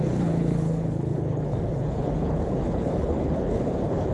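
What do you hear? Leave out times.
A loud, steady low rumble with a wavering engine-like hum.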